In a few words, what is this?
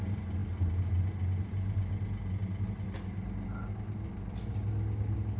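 tram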